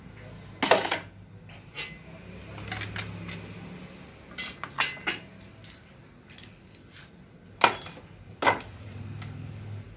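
Steel and friction clutch plates of a Toyota Soluna automatic transmission clinking against each other and the aluminium case as they are worked out of the clutch drum by hand. The sharp metallic clinks come irregularly, loudest about half a second in and twice around seven and a half and eight and a half seconds in.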